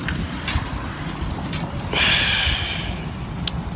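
Wind rumbling on a phone microphone while riding a bicycle, with road noise. A hiss lasting about a second comes about two seconds in, and a single sharp click near the end.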